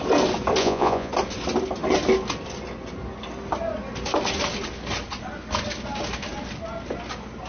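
Sliced potatoes, carrots and celery tumbling out of a wooden bowl into a baking dish: a quick run of small knocks and clatters over the first two seconds or so, then a few scattered light taps as the bowls are handled.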